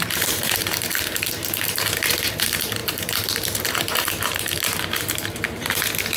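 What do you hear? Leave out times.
A small plastic snack wrapper crinkling as it is handled and opened, a dense run of quick, sharp crackles.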